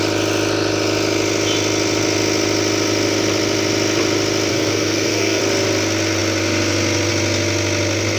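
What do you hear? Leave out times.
Diesel engine of a Caterpillar 308B mini excavator idling steadily.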